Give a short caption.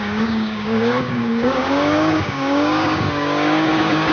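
Box-shape BMW E30 spinning doughnuts: the engine is held high in the revs, its pitch swinging up and down as the throttle is worked, over a steady screech of the spinning rear tyres.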